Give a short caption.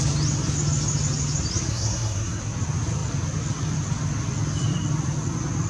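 Steady low rumble of outdoor background noise, typical of road traffic, under a continuous high hiss.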